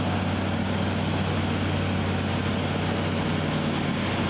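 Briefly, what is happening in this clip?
Diesel engine of a loaded Hino 500 three-axle truck pulling slowly up a steep grade in a low gear, a steady low drone that holds without revving up or down.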